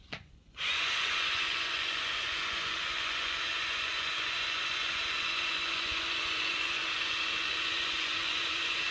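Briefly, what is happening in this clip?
Power drill spinning a "Spin It Off" magnetic black-sand separator wand over black sand.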